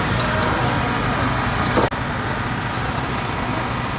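Steady sizzling of okonomiyaki batter on a large hot teppan griddle, over a constant stall background noise, with a brief sharp click about two seconds in.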